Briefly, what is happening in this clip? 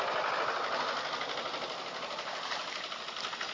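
Muddy water splashing and sloshing as people wade and bail with a basin in a shallow ditch.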